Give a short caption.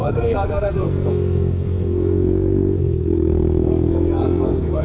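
Bajaj Pulsar 200NS single-cylinder engine running under way through an aftermarket Akrapovic-style exhaust, its pitch dropping and climbing again several times as the rider works the throttle and gears.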